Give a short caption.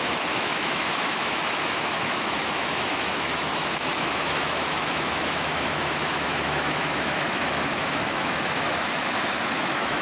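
Steady rush of sea surf washing on a rocky shore.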